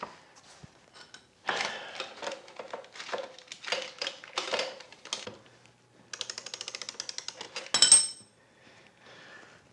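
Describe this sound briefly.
Hand tools worked on a motorcycle's rear suspension bolts: a steel wrench clinks and rings as it is set down on the concrete floor.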